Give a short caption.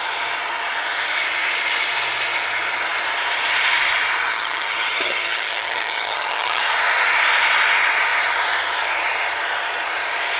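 Airbus A330's jet engines running during a ground engine test: a steady roar of turbofan noise with faint steady tones in it, swelling and easing in slow waves.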